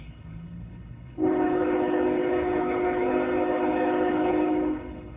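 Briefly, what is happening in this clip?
Union Pacific GE C45ACCTE (ES44AC) diesel locomotive approaching at the head of an intermodal train, its engines rumbling low and steady.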